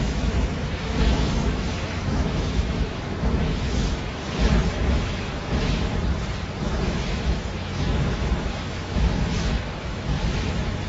Litvínov, Czech Republic - Gas flares in the wind, Unipetrol, Litvinov
Totally surrounded by kilometers of gleaming pipes, towers and storage tanks.